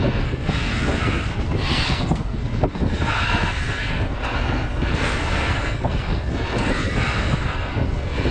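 Mountain bike ridden fast along a dirt trail: wind buffeting the microphone over a steady low rumble, with frequent short clicks and rattles from the bike and tyres.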